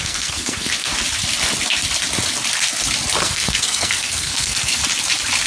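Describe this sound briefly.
Water from a partly frozen waterfall splashing and dripping steadily through and off its icicles.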